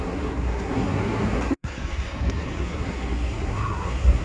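Outdoor street ambience: wind buffeting the microphone over a steady low rumble of nearby traffic. The sound cuts out for an instant about two seconds in.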